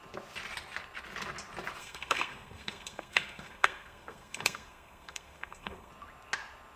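Irregular light clicks, taps and short rustles of small objects being handled, in an uneven run of about six seconds, with a few sharper clicks in the middle.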